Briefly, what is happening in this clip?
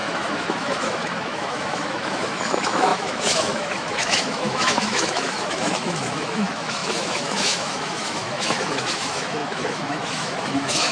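Outdoor ambience: a steady hiss of background noise with scattered small clicks and rustles and a few brief high chirps.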